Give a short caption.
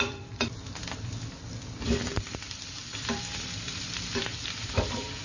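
Bell pepper pieces sizzling in hot oil in a stainless steel frying pan, stirred with a metal spoon that clinks against the pan.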